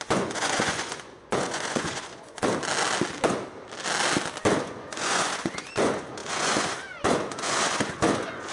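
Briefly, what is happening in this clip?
Aerial fireworks firing in a rapid sequence.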